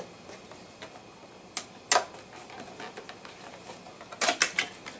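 Small cardboard box being opened and handled: scattered taps and crackles of card, with a sharp snap about two seconds in and a quick run of them near the end.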